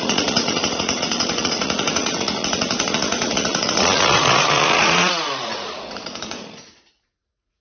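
A Stihl MS 150 TC top-handle chainsaw's small two-stroke engine fires up and runs at high speed. Its pitch rises briefly about four seconds in, then it winds down and stops about six and a half seconds in as the stop switch is pushed forward.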